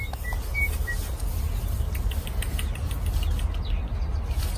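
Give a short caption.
Wind rumbling on the microphone.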